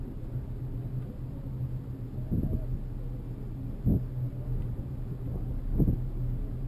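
Steady low rumble of a bicycle ride on a paved city bike path: tyre and road noise with wind on the microphone, and a few short knocks from bumps, one about halfway through and two more near the end.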